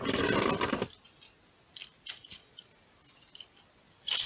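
A plastic and metal Beyblade top scrapes on a plastic stadium floor as it is picked up. A few small plastic clicks follow as the launcher is readied. Near the end there is a sharp clatter as the top is launched and lands in the stadium.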